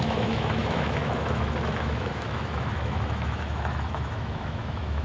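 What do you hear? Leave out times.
A pair of EMD GP39-2 diesel locomotives with turbocharged V12 engines approaching, a deep steady engine rumble that swells a little at times.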